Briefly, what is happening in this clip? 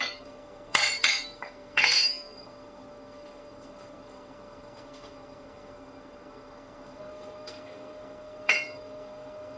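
Hand hammer striking red-hot steel on an anvil, each blow ringing sharply.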